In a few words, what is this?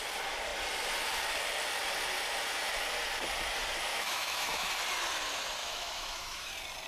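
chainsaw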